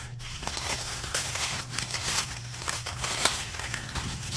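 Strip of small plastic bags of diamond-painting drills crinkling as it is unfolded and handled, with irregular crackles throughout.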